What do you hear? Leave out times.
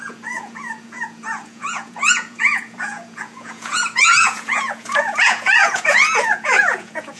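A litter of three-week-old Labrador puppies crying, many short high-pitched calls overlapping.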